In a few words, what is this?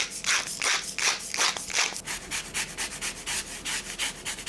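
sizzling pork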